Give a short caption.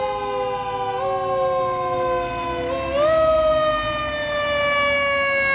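Fire apparatus sirens.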